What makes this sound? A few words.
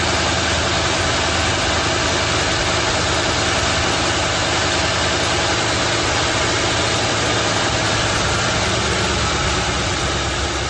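car engine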